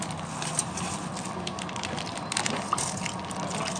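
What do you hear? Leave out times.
Thick yogurt squelching and plopping as it is tipped out of its container into a steel pot, heard as a run of short crackly clicks and splats.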